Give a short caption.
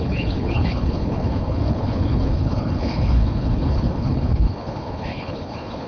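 A bird calling in a series of short repeated chirps.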